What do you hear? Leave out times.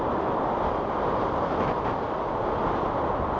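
Wind rushing over a GoPro's microphone in flight, a loud steady roar of noise.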